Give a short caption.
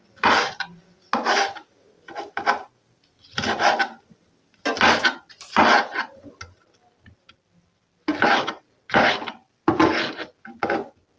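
Kitchen knife slicing a green bell pepper into strips and dicing it on a cutting board.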